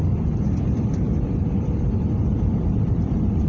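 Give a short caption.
Steady engine and airflow noise inside an airliner's passenger cabin on approach to landing, deep and even throughout.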